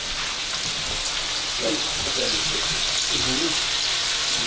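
Floured strips of deer heart frying in hot grease in a skillet: a steady sizzle.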